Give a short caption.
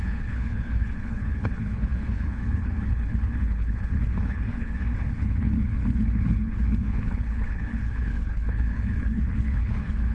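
Motorcycle riding along a city street.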